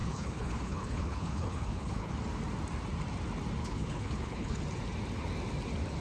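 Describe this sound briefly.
Steady rushing-water noise with a low rumble underneath.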